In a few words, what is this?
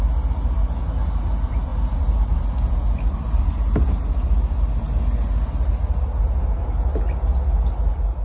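pouring liquid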